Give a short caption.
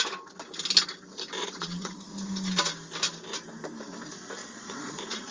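Irregular metallic clinks and knocks of metal parts and tools being handled against the sheet-metal back of a tumble dryer, with several sharp louder knocks scattered through.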